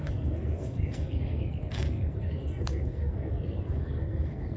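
Outdoor background: a steady low rumble with faint bird chirps and a few sharp clicks.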